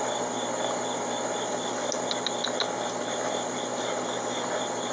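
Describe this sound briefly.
Steady chorus of insects chirring in an even, pulsing rhythm.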